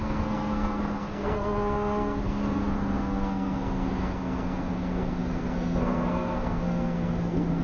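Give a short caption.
Motorcycle engine on the move, over heavy wind and road noise.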